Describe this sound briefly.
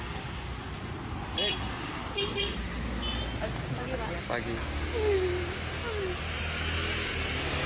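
Road traffic of motor scooters and cars passing close by.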